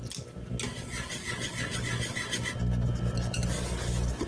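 A utensil stirring and scraping in a square frying pan of simmering mentsuyu broth with shiitake as potato-starch slurry thickens it into a sauce, with scattered light clicks against the pan over a steady low hum.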